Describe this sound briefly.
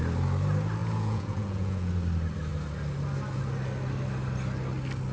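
Ferrari 458 Speciale's V8 pulling away at low revs.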